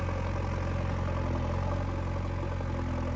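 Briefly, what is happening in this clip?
A Sonalika tractor's diesel engine idling quietly.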